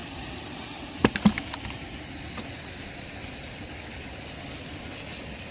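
Steady low hum like a running motor, with a quick run of three or four sharp knocks about a second in.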